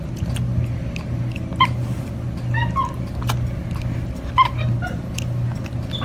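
Capuchin monkey giving a few short, faint squeaky chirps, the loudest about four and a half seconds in, amid small clicks and smacks from licking a lollipop. A low steady hum runs underneath.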